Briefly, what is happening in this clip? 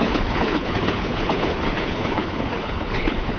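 Electric trains running past on the tracks below: a continuous rumble with the clickety-clack of wheels over rail joints.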